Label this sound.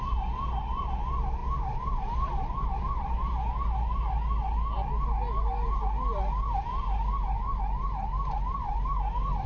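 siren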